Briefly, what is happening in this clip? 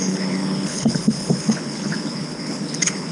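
Outdoor river ambience heard from a fishing kayak: a steady high-pitched insect drone with faint bird chirps and a low hum.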